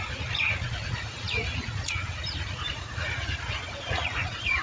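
Small birds chirping faintly on and off, short separate chirps over a low rumble of microphone noise, with one sharp click about two seconds in.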